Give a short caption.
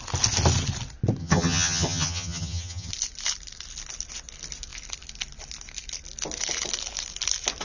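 Foil candy wrappers crinkling and a plastic tub being handled as chocolates are unwrapped.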